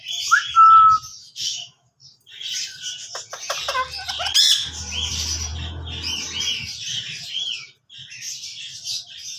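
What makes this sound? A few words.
parakeet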